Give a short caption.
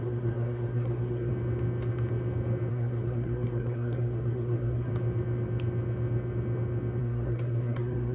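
A steady low electrical hum, with faint, irregular small clicks and ticks from rats gnawing and scrabbling on cardboard at a pile of rat-poison bait.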